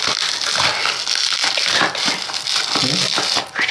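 Thin plastic packaging crinkling and crackling irregularly as it is handled and unwrapped by hand.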